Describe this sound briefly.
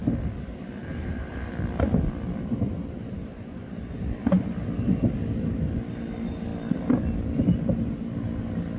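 Distant aerial fireworks bursting.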